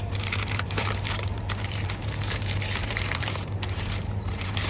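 Paper burger wrapper crinkling and rustling as it is handled and unwrapped, over a steady low hum.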